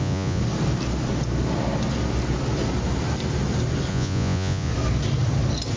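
A steady low droning hum from a running machine, with a few faint small clicks over it.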